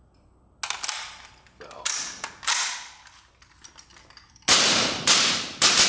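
Colt AR-15 (M16A1-pattern) rifle in 5.56mm firing through a Gemtech Halo suppressor: a string of about eight suppressed shots at uneven spacing, each with a short echoing tail, the last three coming in quick succession and loudest near the end.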